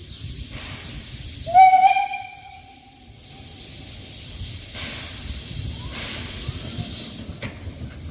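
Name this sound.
steam locomotive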